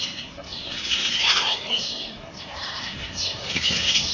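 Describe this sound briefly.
Sparrow nestlings begging for food, giving high-pitched cheeps in repeated bouts as the parent feeds them.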